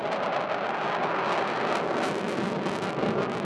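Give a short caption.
Twin General Electric F404 turbofans of an F/A-18C Hornet jet fighter roaring overhead in a display flight.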